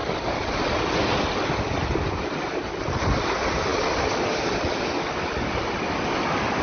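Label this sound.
sea waves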